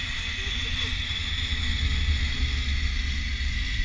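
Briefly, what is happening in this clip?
Zipline trolley pulleys running along the steel cable.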